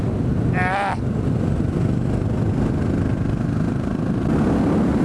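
Honda FMX 650 supermoto's single-cylinder engine running at road speed, heard from the rider's seat with air rushing past, growing a little louder about three-quarters of the way through.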